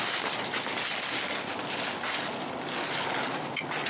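Large zucchini and squash leaves rustling and brushing as a hand pushes through them: irregular soft swishes, with a brief sharp click near the end.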